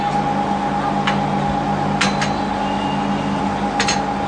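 A few sharp metallic clicks and clinks, the loudest a double click about two seconds in and another double click near the end, over a steady workshop hum with a constant high whine.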